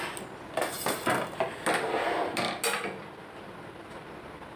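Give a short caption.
A metal plate gripper clinking and scraping against a china plate and a steel wok as a plate of steamed fish is gripped and lifted out.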